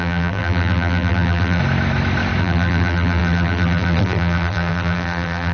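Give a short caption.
Engine of a Teupen LEO 25 tracked aerial work platform running steadily.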